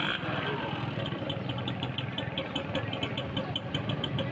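A 2005-model Yamaha motorcycle engine idling steadily, with a regular light ticking about six times a second.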